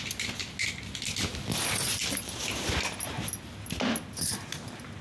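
A cat pouncing on and wrestling a dangled cloth strip on a hard floor: scattered scratching, rustling and light taps, with one sharp knock a little after halfway.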